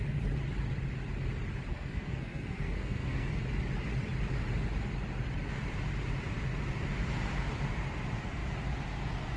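Dodge Charger Hellcat's supercharged 6.2-litre Hemi V8, catalytic converters deleted, running with a steady low rumble while driving, heard from inside a car alongside over road noise.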